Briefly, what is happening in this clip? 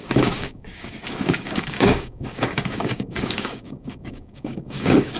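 A box cutter slicing and tearing through packing tape on a cardboard box, with cardboard scraping and crinkling in irregular strokes and several sharp knocks as the box is handled.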